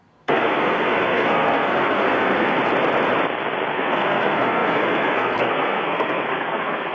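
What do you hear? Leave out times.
Radio receiver static on the ISS downlink from an Icom IC-746PRO: two short bursts of hiss that cut on and off with near quiet between them.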